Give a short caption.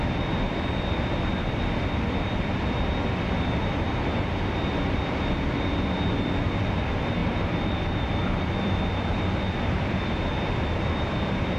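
Steady rushing noise with a constant high-pitched whine running through it, aboard a Ticonderoga-class guided-missile cruiser under way.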